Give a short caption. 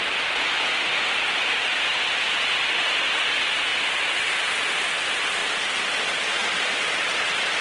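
Thousands of glass marbles rumbling down the tracks of a large marble machine in a dense, steady rush like heavy rain.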